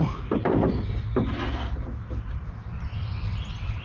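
A few short, sharp knocks of wood on wood in the first second and a half as a small wooden block is set and pressed against a table frame to mark a hole. After that, only a steady low outdoor background hum.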